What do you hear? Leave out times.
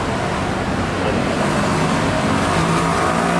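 A motor vehicle drives past close by.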